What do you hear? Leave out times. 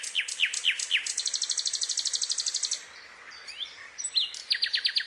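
Songbird singing loud, varied phrases of fast trills, rapidly repeated notes and a few held whistles.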